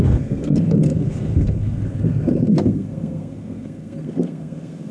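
Scattered knocks and clicks of gear being handled in a small metal jon boat over a low rumble that dies down about three seconds in.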